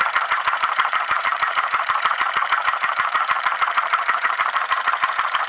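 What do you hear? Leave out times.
Homemade twin-cylinder Stirling engine running at a steady speed.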